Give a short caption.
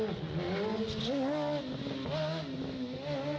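BMW S1000RR inline-four superbike engine in a Fiat 500, revving high and dropping back again and again as the car is driven hard, its pitch climbing and falling irregularly throughout.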